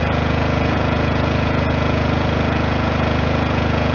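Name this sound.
bricks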